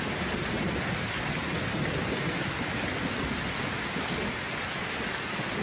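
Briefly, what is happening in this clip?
Heavy rain falling steadily.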